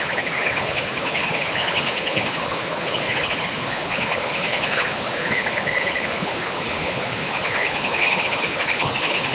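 Frogs calling from the pool in a chorus of rapidly pulsed, rattling calls that repeat in trains of about a second, over the steady rush of small cascades.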